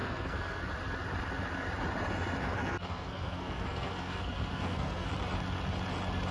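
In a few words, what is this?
vehicle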